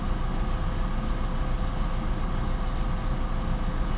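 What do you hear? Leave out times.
Solaris Urbino 18 articulated city bus running, heard inside the passenger cabin.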